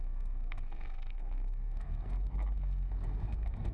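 Small car's engine running at low speed, heard from inside the cabin as a steady low drone, with a few faint ticks over it.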